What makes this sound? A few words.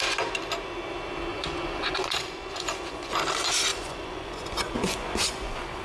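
CNC spindle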